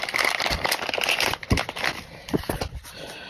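Plastic anti-static bag crinkling and crackling as it is torn and pulled open, in an irregular run of rustles that dies down over the last second.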